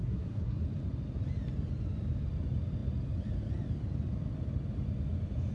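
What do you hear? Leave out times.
A line of touring motorcycles and cruisers riding slowly past one after another, their engines running steadily at low revs.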